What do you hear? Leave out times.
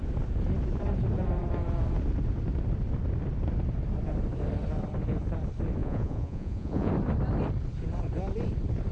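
Wind buffeting the microphone of a moving motorcycle: a loud, steady rush of air, heaviest in the low end, with the bike's running and road noise underneath.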